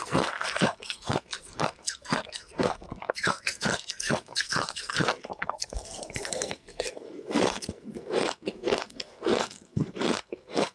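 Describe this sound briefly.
Close-miked crunching and chewing of frozen shaved ice coated in matcha powder: a steady run of crisp, rapid crunches as each mouthful is bitten and broken up.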